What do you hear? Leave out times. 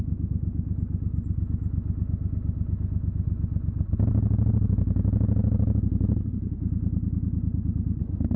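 Triumph Scrambler 1200 XC's 1200 cc parallel-twin engine heard from the rider's seat in city traffic.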